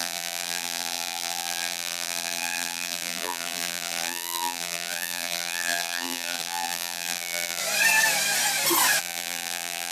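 Small FPV quadcopter's electric motors and propellers whining, the pitch rising and falling with the throttle, with several brief louder surges.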